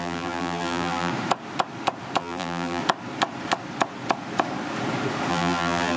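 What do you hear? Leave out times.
Cleaver chopping squash into strips on a wooden cutting board.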